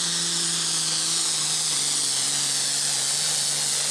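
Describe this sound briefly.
John Deere 4440 Super Farm pulling tractor's turbocharged diesel engine running flat out under load while it drags the pulling sled, with a high turbo whine over the engine.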